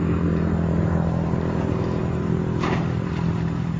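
Steady low engine hum at a constant speed, with one brief sharp noise nearly three seconds in.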